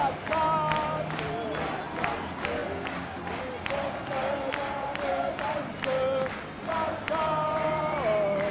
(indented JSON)
{
  "title": "Stadium Cologne",
  "description": "Goal for Cologna in the match against Bochum",
  "latitude": "50.93",
  "longitude": "6.87",
  "altitude": "69",
  "timezone": "Europe/Berlin"
}